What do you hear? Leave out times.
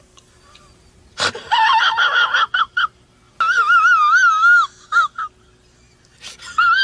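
A man's high-pitched, wavering falsetto squeal in about five short bursts, with a wobble in the pitch, like a wheezy whine. A sharp click comes just before the first burst.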